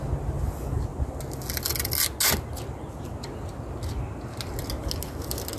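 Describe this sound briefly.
Small clicks and rustles of hands handling a plastic golf-cart phone holder and its strap.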